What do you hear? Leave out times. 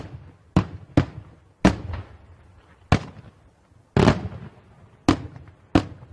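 Daytime fireworks.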